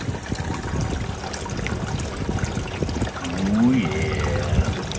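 Water pouring and trickling through a small sluice box as gold concentrates are run over its riffles, a steady flow.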